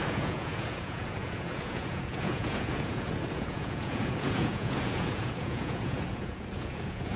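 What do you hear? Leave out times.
Heavy rain pouring down with floodwater rushing, a steady dense wash of noise.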